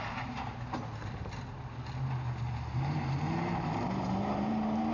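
Off-road hill rally car's engine pulling at low revs, then rising steadily in pitch from about halfway as it accelerates, over the rough noise of tyres on a loose, rocky track. A single knock about a second in.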